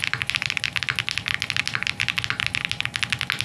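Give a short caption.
Typing on a CKW 80 mechanical keyboard with stock KTT Hyacinth linear switches on a POM plate and GMK keycaps.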